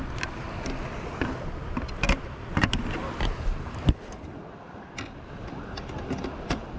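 Water sloshing and dripping around a plastic sand anchor as it is handled in shallow water, with several sharp knocks of its plastic sections, the loudest about three and a half seconds in.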